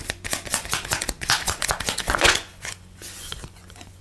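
A deck of Lenormand cards being shuffled by hand: a fast run of sharp card clicks lasting about two and a half seconds, then a brief softer rustle.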